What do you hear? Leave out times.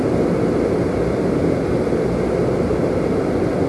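Automated car wash machinery working around the car, heard from inside the closed cabin as a steady rushing noise.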